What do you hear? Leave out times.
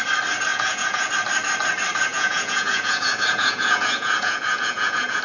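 Wicked Edge 400-grit diamond stones rasping in quick, repeated strokes along an S30V steel knife blade, reprofiling the factory edge to raise a burr.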